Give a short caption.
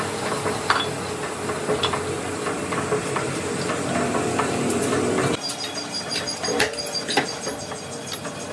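Steel clinks and clanks as a heavy truck wheel disc is handled and clamped into a machine.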